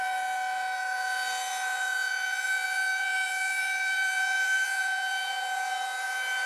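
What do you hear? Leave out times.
Federal Signal 2001-130AC electromechanical rotating warning siren sounding a steady, high-pitched alert tone for a tornado drill. The pitch holds steady while the loudness swells gently as the horn turns.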